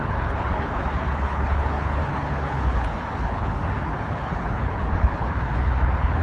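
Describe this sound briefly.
Steady outdoor urban ambience.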